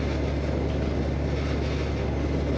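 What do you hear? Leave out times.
KiHa 47 diesel railcar running, heard from on board: a steady engine drone under the rumble of wheels on the rails, with occasional light clicks.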